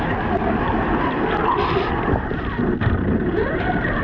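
RC monster truck running through water, its motor's whine sliding down and back up in pitch over a steady churning noise.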